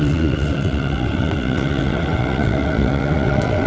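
Delhi Metro Pink Line train starting to pull away from the station, heard from inside the carriage: a steady rumble with a faint electric whine that begins to rise in pitch partway through.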